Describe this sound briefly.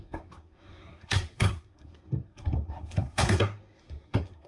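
Handling noise from a power adapter's stiff white plastic insulating sheet being peeled back from its circuit board: irregular crinkles, clicks and knocks.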